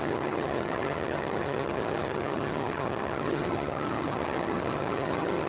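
Tracked excavator's diesel engine running steadily under load, a constant droning tone through its noise, as the boom pushes against a tree. A single short sharp snap about three and a half seconds in.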